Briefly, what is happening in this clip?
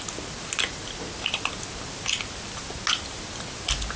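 Wet mouth sounds.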